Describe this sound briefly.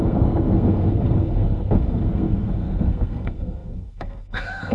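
Glider's main wheel rumbling and knocking over the runway during the landing rollout, heard from inside the cockpit.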